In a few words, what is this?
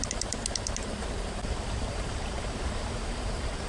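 fly reel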